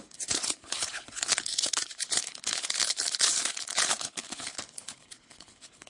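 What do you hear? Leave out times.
Foil wrapper of an Upper Deck hockey card pack being torn open and crinkled. A few light crackles come first.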